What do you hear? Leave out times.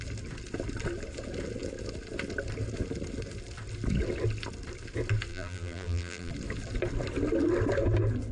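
Muffled underwater sea noise picked up by a submerged camera.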